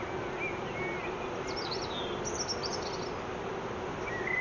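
Honeybees humming steadily around an opened hive, with small birds chirping several short notes in the middle.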